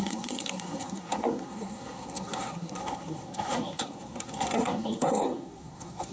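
Hinged metal fuel filler cap on a mud-caked, flood-damaged Honda CB 750 tank being unlocked with its key and levered open: a run of small clicks and scrapes, louder about four and a half seconds in.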